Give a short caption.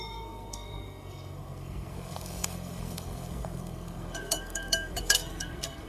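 Cowbells on grazing cattle clanking.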